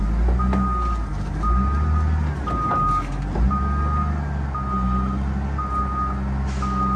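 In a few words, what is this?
backup alarm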